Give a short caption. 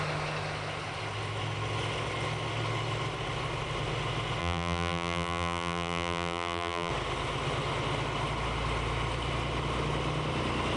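MÁV M41 diesel-hydraulic locomotive's engine running steadily at idle.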